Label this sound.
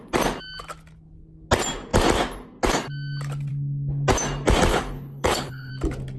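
pistol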